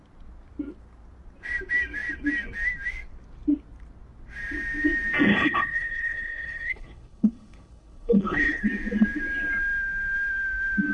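A high whistling tone: a run of about five short notes, then two long held notes, the last one sinking slightly in pitch.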